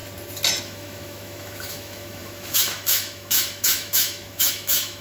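Hand hammer striking a red-hot railway spike on the anvil horn: a single knock about half a second in, then a steady run of ringing blows about three a second from about two and a half seconds in, as the tip is scrolled downwards. A steady hum runs underneath.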